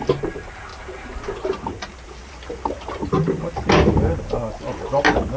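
Men's voices calling out loudly, two sharp outbursts in the second half, after a quieter stretch with a few faint clicks.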